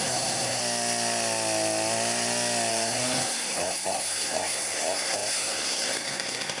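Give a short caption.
Stihl two-stroke chainsaw running at high revs while cutting a water oak log; the engine pitch sags and recovers several times as the chain takes the load and eases off. It pulls through the wood well without bogging down.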